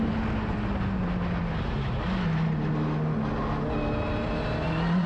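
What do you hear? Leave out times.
Honda K20 four-cylinder engine in a K20-swapped Acura NSX time-attack car at full race pace. Its pitch climbs under acceleration, drops quickly at the gear changes and falls away into the corners, over and over through the lap.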